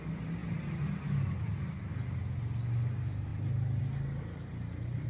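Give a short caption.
A low, steady motor hum like a running engine.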